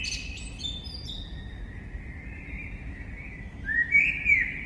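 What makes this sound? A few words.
songbird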